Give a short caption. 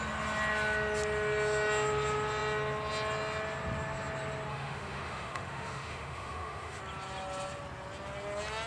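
Radio-controlled model airplane flying overhead, its engine and propeller running steadily. The pitch slowly sinks.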